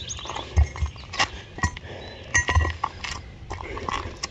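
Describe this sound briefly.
Birds chirping faintly.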